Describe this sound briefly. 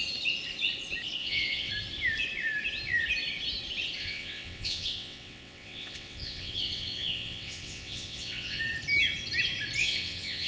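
A chorus of many small songbirds singing at once in a spring swamp forest: dense overlapping chirps, trills and quick sweeping notes.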